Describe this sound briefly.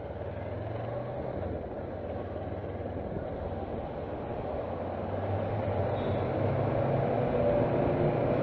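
Kawasaki Versys motorcycle engine running as the bike rides along, heard from the rider's seat over road and wind noise.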